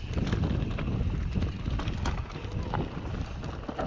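Specialized Enduro Expert Evo mountain bike descending a dirt forest trail: knobby tyres rumbling over loose ground, with frequent clicks and rattles from the bike, and wind noise on the microphone.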